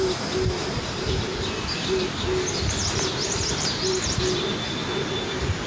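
A soft hiss of breath drawn in through a tongue curled into a tube (Sitali pranayama), ending about half a second in. After it comes quiet garden ambience: a bird hooting in short low pairs of notes every second or two, and faint high chirps near the middle.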